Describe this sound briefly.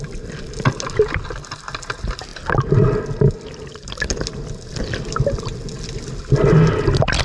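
Water heard through a submerged camera housing: muffled sloshing and gurgling, with many scattered sharp clicks and knocks.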